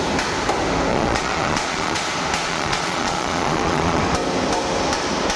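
Chipping hammer striking welded steel plate in a steady run of light blows, about two to three a second, knocking slag off fresh stick welds.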